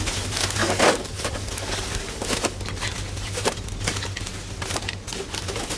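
Irregular rustling and crackling, many sharp crackles at uneven spacing, over a faint low steady hum.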